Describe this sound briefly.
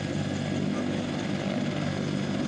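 Helicopter running on the ground, its turbine and rotor giving a steady, even hum.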